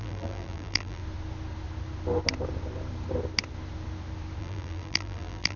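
Computer mouse clicking five times at uneven intervals, the last two about half a second apart, over a steady low electrical hum.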